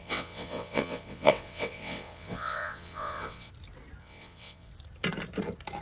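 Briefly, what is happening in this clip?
Metal spatula scraping and clinking against a steel pot of frying oil as broken pieces of fried fish are scooped out onto a steel plate, in an uneven string of sharp clicks and scrapes.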